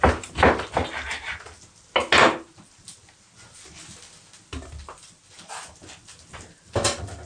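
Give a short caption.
Kitchen knife cutting fish on a wooden cutting board: a run of sharp knocks.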